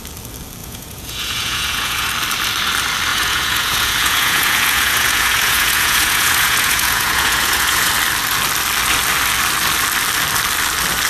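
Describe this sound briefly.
Tomato-ketchup sauce poured onto a very hot metal sizzler plate, sizzling as it hits the metal.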